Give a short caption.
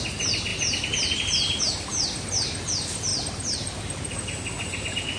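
Forest ambience of wild birds and insects calling.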